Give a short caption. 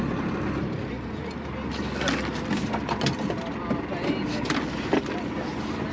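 Scallop shells clacking against each other and against a metal measuring gauge as they are counted into a box, in scattered sharp knocks. Under them runs a steady boat engine hum, with muffled voices.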